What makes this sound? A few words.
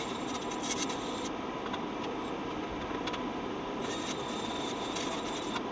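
masking tape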